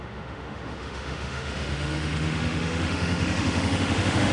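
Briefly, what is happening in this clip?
Four EMD GP9 diesel locomotives, with 16-cylinder two-stroke engines, running as they approach with a train.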